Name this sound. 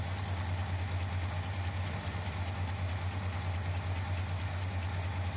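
car engine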